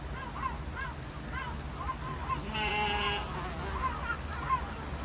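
Birds calling: short repeated chirping calls, with one longer call about three seconds in, over a steady low background rumble.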